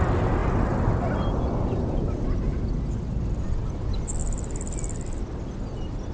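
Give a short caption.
Recorded outdoor ambience.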